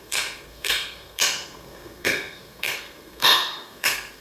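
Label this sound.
finger snap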